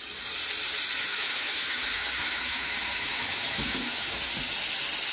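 Tap water running in a steady hiss onto green ume plums in a stainless-steel bowl, with a couple of soft knocks about four seconds in.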